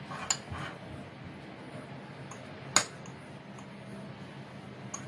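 Metal knife clinking and scraping against glass bowls while scooping and spreading strained yogurt: a few light clinks, with one sharper, louder clink about three seconds in.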